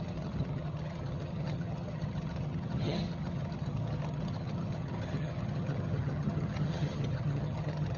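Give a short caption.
A vehicle engine running at a steady speed on the move: a low, even drone with a steady rushing hiss above it.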